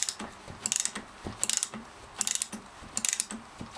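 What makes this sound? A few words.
ratchet wrench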